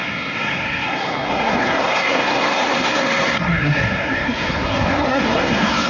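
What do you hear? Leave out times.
Large radio-controlled model A-10 Warthog jet flying a close pass, its engines whining. The whine climbs in pitch and loudness as it approaches.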